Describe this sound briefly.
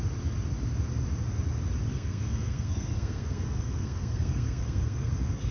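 Outdoor insect chorus.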